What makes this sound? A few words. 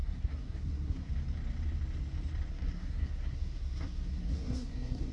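truck engine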